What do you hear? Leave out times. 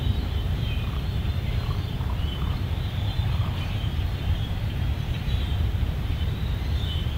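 Many distant birds calling over and over from a large flock, above a steady low rumble that is the loudest sound.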